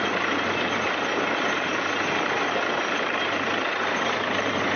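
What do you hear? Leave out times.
Truck-mounted borewell drilling rig drilling with compressed air: the steady, loud noise of the down-the-hole hammer, compressor and engine, with air blasting water and rock cuttings out of the bore.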